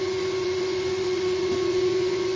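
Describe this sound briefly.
Bandsaw running with a steady whine.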